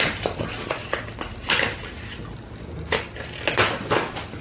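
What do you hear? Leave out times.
Paper card and envelope being handled: soft rustling and crinkling, with a few sharper crackles scattered through.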